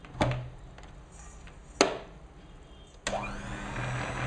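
Two sharp clicks, then the Philips 400 W stand mixer's motor switches on about three seconds in and runs steadily at low speed, its beaters turning in sponge cake batter.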